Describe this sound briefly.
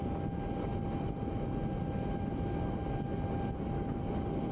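An FF-22 foam electric ducted fan model jet heard from on board in flight: a loud, steady rush of wind over the microphone with a steady high whine from the ducted fan.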